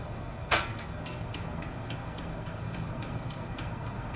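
A switch clicks once on the stripped Honda Ruckus scooter, then a light, even electrical ticking starts, about three ticks a second, while the engine does not start because the kill switch is on.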